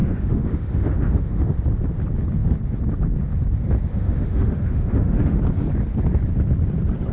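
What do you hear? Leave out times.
Heavy wind buffeting the microphone of a camera riding along on a mountain bike, with frequent small rattles and knocks from the bike rolling over a rough dirt trail.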